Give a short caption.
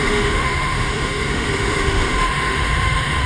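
Dual-sport motorcycle engine revving up and down as the bike rides past on a dirt track.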